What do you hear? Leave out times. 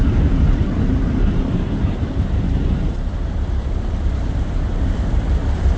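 Steady low rumble and rush aboard a moving ferry from its open deck, the ship's engines and churning wake mixed with wind buffeting the microphone.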